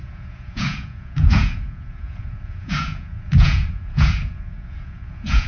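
About six sharp cracks, each with a dull thud, unevenly spaced: a Taekwon-Do uniform snapping and bare feet landing on the floor with each technique of a pattern. The strongest comes a little past halfway.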